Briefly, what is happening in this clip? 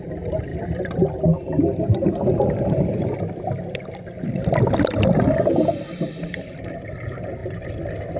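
Scuba divers breathing underwater through their regulators.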